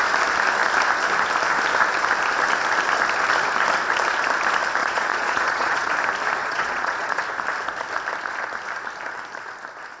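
Audience applauding steadily, a dense patter of many hands clapping, which fades out over the last few seconds.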